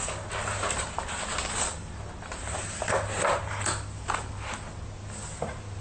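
Pages of a spiral-bound notebook being flipped and books and papers handled on a desk: a run of short paper rustles and soft taps, the sharpest few a little past the middle.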